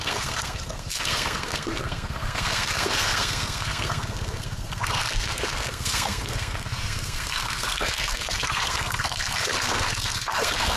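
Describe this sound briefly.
Water splashing and sloshing irregularly, over a steady low rumble.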